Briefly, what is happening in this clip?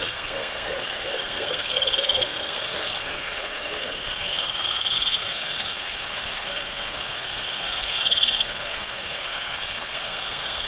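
Night-time animal calls.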